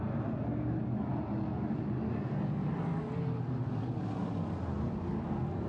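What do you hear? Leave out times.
Several BriSCA F1 stock cars' V8 engines running together, loud and continuous.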